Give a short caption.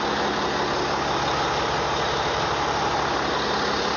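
1999 Cummins ISM inline-six diesel engine running at a steady idle on a test stand, shortly after start-up.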